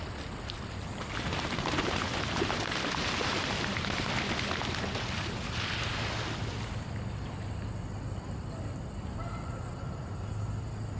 Sounds heard sitting on the shore of Kunkel Lake (Canadian Geese slapdown), Ouabache State Park, Bluffton, IN, 46714, USA
Indiana, USA, 20 October 2019, 15:26